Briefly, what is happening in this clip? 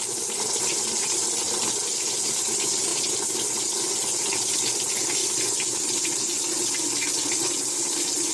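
Consul CWB09AB top-load washing machine filling its empty basket: water sprays in from a jet on each side of the basket, a steady rushing splash of water into the tub.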